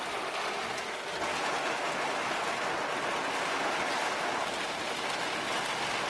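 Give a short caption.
Heavy thunderstorm downpour: a dense, steady hiss of rain, broken by several abrupt changes in level between clips.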